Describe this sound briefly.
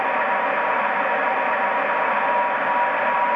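Blower (cooling fan) sound of an LGB 20755 G-scale BR 139 electric locomotive model, played by its DCC sound decoder on function F6: a steady rushing whir with a faint steady tone in it.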